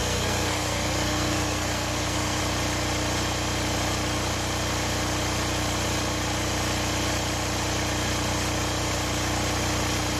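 Aurora AGI6500DE portable generator's single-cylinder air-cooled diesel engine running steadily at governed speed, lightly loaded by a 300-watt work light.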